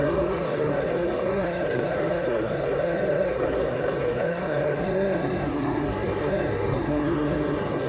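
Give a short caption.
Bench grinder fitted with a cloth buffing wheel running steadily, a motor hum, while wax and a stabilized-wood knife handle are held to the spinning wheel.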